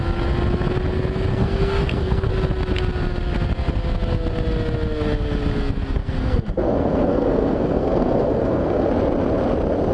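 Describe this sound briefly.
2008 Yamaha R6's 600 cc inline-four engine heard through an onboard camera at speed on track, its pitch climbing and falling several times as the rider accelerates and backs off.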